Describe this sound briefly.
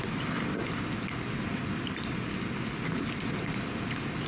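A cat gnawing on a dry deer bone.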